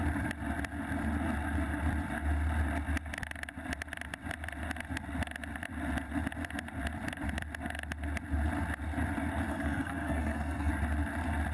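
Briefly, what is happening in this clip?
Loud, steady low noise with dense rattling from an action camera mounted on a mountain bike's front fork while riding over packed snow: the vibration of the knobby front wheel and fork comes straight through the camera body. The uploader puts the unpleasant sound down to a small loose part rattling inside the camera.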